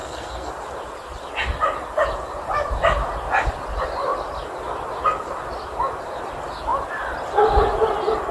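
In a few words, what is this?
dog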